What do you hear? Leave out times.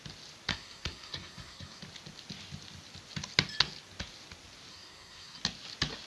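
Oiled hands patting and pressing leavened msemen dough thin on a tabletop.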